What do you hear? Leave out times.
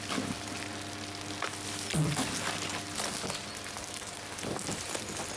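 Snow shovel digging into and scraping through heavy wet, icy snow, with crunching and crackling and a few sharp knocks.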